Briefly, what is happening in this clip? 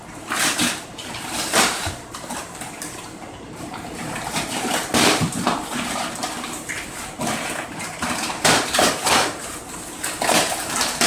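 Gift-wrapping paper being ripped open and crumpled by hand, in short, irregular tears and rustles.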